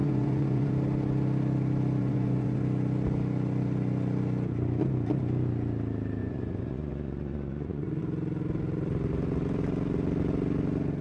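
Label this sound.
motorcycle engine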